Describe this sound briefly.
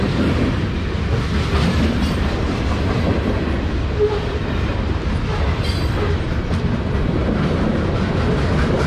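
Loaded freight cars of a Ferromex freight train (gondolas and boxcars) rolling past close by at speed: a steady heavy rumble with the clatter of steel wheels on the rails.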